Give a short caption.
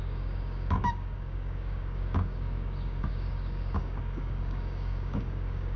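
Hammer tapping a paintless-dent-repair knockdown punch against a car body panel, knocking down high spots around the dent.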